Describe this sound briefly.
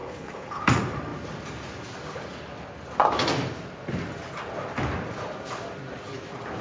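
Bowling alley sound: several sharp crashes of balls hitting pins, each ringing out briefly, over a steady background of voices and chatter.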